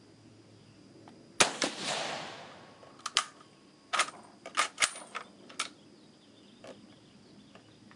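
A single shot from a Vetterli 1870/87/15 rifle converted to 6.5mm Carcano, firing a reduced cast-bullet load, about one and a half seconds in, with its echo trailing off. From about three seconds in, a run of metallic clicks and clacks as the rough bolt action is worked to extract and close.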